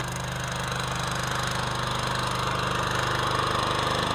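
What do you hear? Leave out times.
Small homemade outboard motor, built from a lawn-mower engine, running steadily as it drives a skiff under way.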